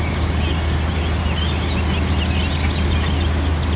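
Birds chirping and twittering in the background, many short calls overlapping, over a steady low hum.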